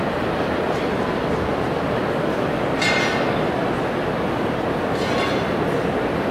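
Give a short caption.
Steady, fairly loud background din of a large exhibition hall.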